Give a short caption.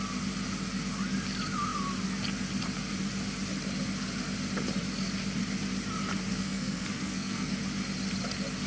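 Steady hiss with a low electrical hum from an outdoor wildlife camera's microphone at night.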